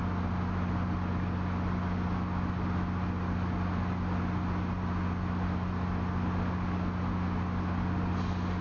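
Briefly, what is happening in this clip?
Diesel commuter-rail locomotive engine idling at a standstill: a loud, steady low hum of two deep tones, heard from inside a passenger coach.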